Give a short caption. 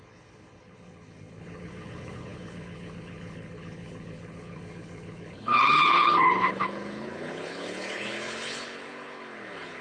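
Ford F-150 Raptor's 6.2-litre V8 idling through valved mufflers with the resonator deleted.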